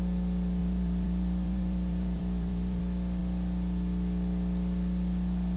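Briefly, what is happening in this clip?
Steady electrical hum with a row of overtones over faint hiss.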